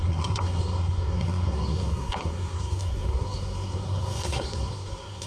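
Metal tongs clicking and tapping at a charcoal grill grate while charred tomatoes are lifted off: a few sharp clicks, two of them close together, over a steady low rumble, with faint bird chirps.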